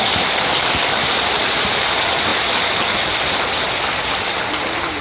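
Large stadium crowd applauding: dense, steady clapping from thousands of spectators, fading slightly near the end.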